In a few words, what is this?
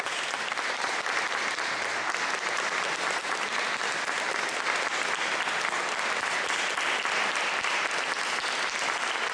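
applause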